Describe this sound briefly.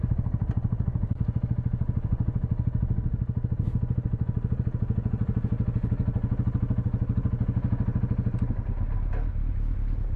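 A Mutt motorcycle's single-cylinder engine running under way.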